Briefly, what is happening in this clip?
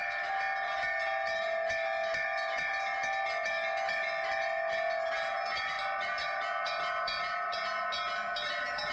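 Many brass temple bells rung over and over at once: a dense, loud, unbroken din of overlapping ringing tones.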